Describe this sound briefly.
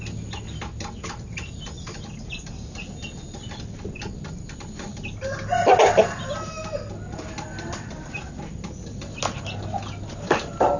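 Domestic chickens foraging, with faint scattered pecking and scratching clicks.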